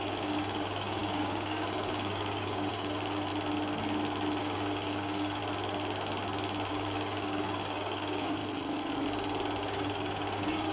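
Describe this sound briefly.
Steady mechanical-sounding noise: a constant low hum under an even hiss, with no separate events.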